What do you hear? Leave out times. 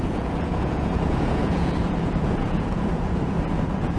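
Motorcycle engine running steadily at cruising speed, with the rush of wind and road noise over it.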